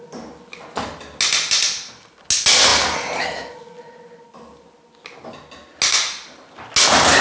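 Large bolt cutters snapping through the steel wires of a wire shelf one cut at a time. There are sharp metallic snaps, the loudest about two and a half seconds in and a quick cluster near the end. Lighter clicks come between them as the jaws are set on the next wire.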